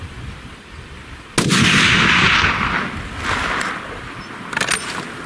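A single hunting-rifle shot about one and a half seconds in, its report echoing for about a second. Two short sharp clicks follow near the end.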